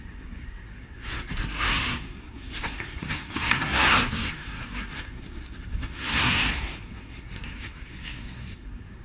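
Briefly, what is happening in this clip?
500D Cordura nylon backpack being handled and opened up.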